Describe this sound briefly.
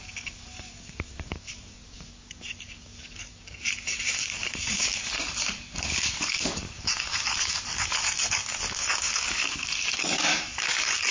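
A paper courier mailer being torn open and a clear plastic bag crinkled as a phone case is unwrapped by hand.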